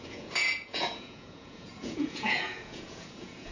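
Dishes clinking: a bowl set down with one sharp, ringing clink a little over half a second in, then a smaller knock just after a second and a few fainter knocks about two seconds in.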